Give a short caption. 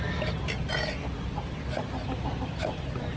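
Meat cleaver chopping tomato and onion on a wooden chopping board.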